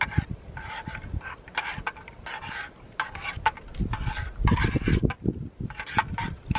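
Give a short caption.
Metal spoon stirring liquid in a metal canteen cup, scraping quickly and repeatedly against the sides and bottom so the cup rings. Later it gives way to a run of sharp single clinks of metal on metal.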